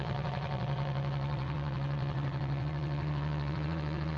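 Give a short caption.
Large engines running at idle.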